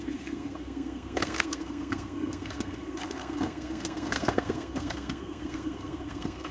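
Live tilapia flapping and slapping in a plastic basket and crate, a scatter of sharp knocks and slaps, over a steady low hum.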